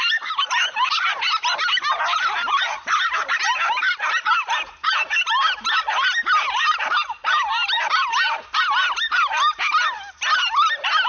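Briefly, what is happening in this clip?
Several dogs barking and yapping at a cornered tegu lizard, many high-pitched yaps overlapping in a nonstop frantic chorus.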